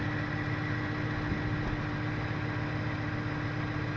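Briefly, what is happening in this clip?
Truck engines idling steadily in the snow.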